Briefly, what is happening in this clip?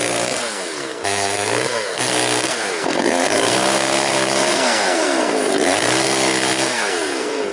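Vintage Sachs-Dolmar 105 two-stroke chainsaw running and cutting tree branches. The engine revs up and sags back down again and again as the chain bites into the wood. The saw runs again after its carburettor and chain-oil pump were cleaned out.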